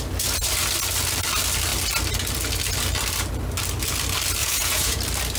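Aluminum foil crinkling and crackling as it is wrapped and rolled around a log of ground meat, in many small irregular crackles.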